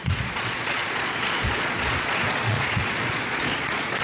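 Audience applauding, starting at once and holding steady.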